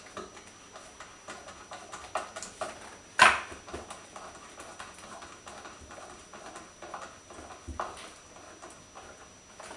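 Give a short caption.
Small assembly handling sounds: a hand screwdriver, screws and washers worked into a wooden spinning-wheel frame, giving scattered light clicks and rustles.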